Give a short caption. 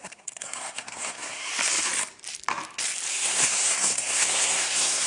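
Light clicks and scrapes as a small cardboard box is opened by hand.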